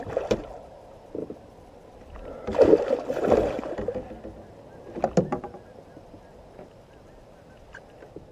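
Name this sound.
water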